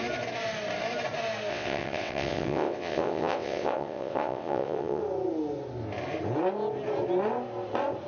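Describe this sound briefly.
Nissan GT-R's twin-turbo V6 revved in place again and again, its pitch rising and falling with each blip, with frequent sharp crackles between revs.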